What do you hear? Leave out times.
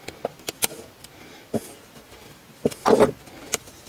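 Utility knife blade scraping and ticking faintly against a Briggs & Stratton recoil starter housing in scattered short strokes.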